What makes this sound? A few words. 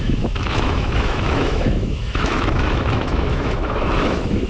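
wind noise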